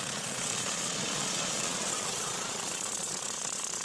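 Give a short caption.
Several racing garden tractors' small engines running hard together, a steady engine drone whose pitch wavers up and down as the machines go round the track.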